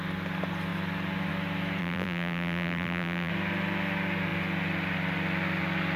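Buckeye powered parachute's engine and pusher propeller droning steadily in flight, growing slightly louder as it approaches.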